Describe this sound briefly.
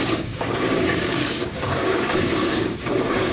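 Cow being milked by hand: jets of milk squirting into a metal bucket, a hissing splash that pulses with each squeeze of the teats.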